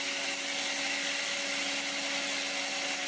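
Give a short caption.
Hydraulic diamond chainsaw, its chain water-cooled, cutting into concrete: a steady, loud grinding with a high, even whine from the saw.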